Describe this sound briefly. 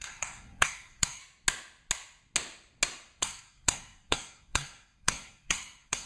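Hammer beating a crumpled metal license plate flat against a tiled floor.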